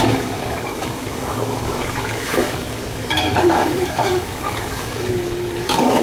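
Marinated chicken sizzling as it goes into hot oil and fried onions in an aluminium pot, with a metal spoon knocking and scraping against the pot a few times.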